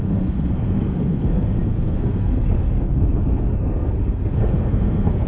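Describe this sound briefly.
Wind rushing over a camera mounted outside a moving car, over a steady rumble of road and engine noise.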